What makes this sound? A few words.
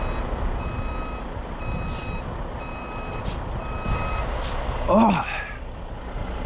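backup alarm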